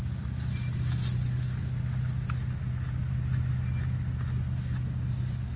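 Steady low hum of an idling engine, unchanging in pitch, with a few faint, brief crackles over it.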